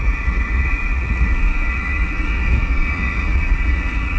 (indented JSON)
{
  "title": "Townparks, Co. Leitrim, Ireland - The Sunken Hum Broadcast 357 - Aeolian Wind Harps In Carrick On Shannon Part 3 - 23 December 2013",
  "date": "2013-12-23 16:00:00",
  "description": "One of my favorite sounds, one more time.....the wind harps of Carrick on Shannon.",
  "latitude": "53.94",
  "longitude": "-8.09",
  "altitude": "42",
  "timezone": "Europe/Dublin"
}